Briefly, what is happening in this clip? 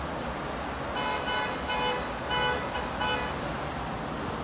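Steady rain hiss.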